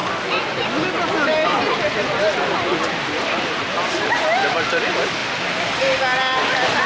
Place Jacques-Cartier, Montréal, QC, Canada - Place Jacques Cartier
Recording in front of a Maple syrup stand and a light installation, where multiple groups of people are walking through. This is a low amount of people that would usually fill up this area due to its proximity to various shops and restaurants. There was also supposed to be a small winter festival in this area.
Québec, Canada, 2 January 2021, 17:58